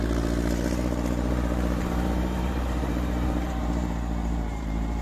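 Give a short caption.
Tractor-style engine sound running steadily.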